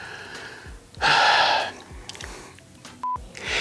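A man breathing between takes: a loud breath about a second in, and a quicker breath taken just before he speaks again. A short, high beep sounds a little after three seconds.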